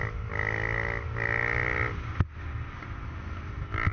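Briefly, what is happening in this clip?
Honda CRF70's small single-cylinder four-stroke engine revving up and dropping back again and again as the bike rides along.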